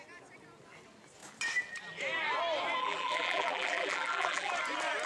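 A baseball bat strikes the ball about a second in with a sharp crack and a brief ring, typical of a metal bat. Straight after, a crowd of spectators breaks into loud cheering and shouting.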